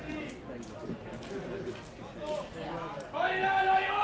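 Voices talking and calling out, with one long, loud, held call beginning near the end.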